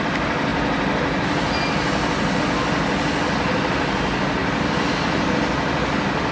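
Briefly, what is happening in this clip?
Steady background noise: a low rumble with hiss and faint hum, even throughout, with no distinct events.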